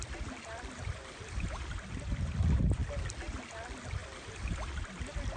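Shallow stream babbling and gurgling over stones, with a low rumble on the microphone about three seconds in.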